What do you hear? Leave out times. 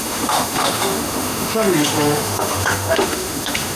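Eating sounds close to the mic: a spoon clicking and scraping against a rice bowl, with chewing, in a string of short sharp clicks.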